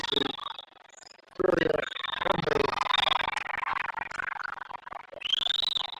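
Volleyball players and spectators shouting and cheering as a rally ends in a point. A high whistle sounds near the end.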